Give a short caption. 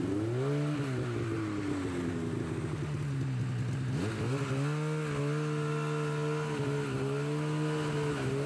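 Snowmobile engine running as the sled travels. Its pitch drops and climbs again repeatedly as the throttle is eased and reopened.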